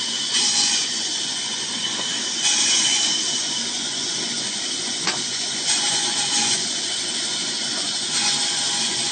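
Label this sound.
band saw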